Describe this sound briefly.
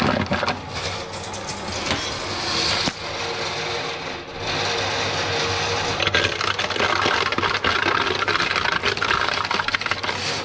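Electric drain-cleaning machine running, its spinning spiral cable rattling and scraping inside a drain pipe clogged with grease and sludge, over a steady motor hum.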